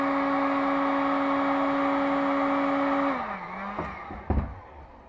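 Hand-held heat gun blowing steadily, its fan motor humming under the rush of hot air as it softens a thin plastic sheet for blister forming. About three seconds in it is switched off and the fan winds down with a falling hum, followed by a short knock.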